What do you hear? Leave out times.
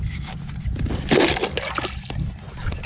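Boots crunching through snow.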